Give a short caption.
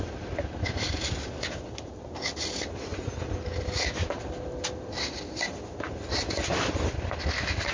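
Straight carving knife slicing thin shavings off the outside of an end-grain wooden goblet bowl, paring away the axe marks.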